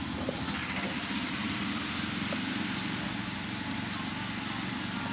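Tuk tuk (auto rickshaw) engine running steadily while driving, with a constant hiss of road and wind noise over it.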